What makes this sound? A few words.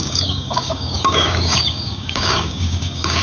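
rooster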